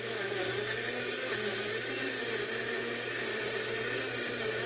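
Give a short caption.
Personal bullet-style blender running at full speed, chopping cucumber, leafy greens and pineapple in water into a smooth juice.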